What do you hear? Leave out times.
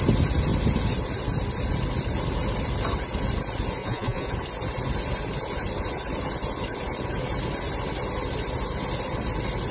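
Car engine idling with its serpentine drive belt giving a steady high-pitched squeak, which the owner traces to the spring-loaded belt tensioner.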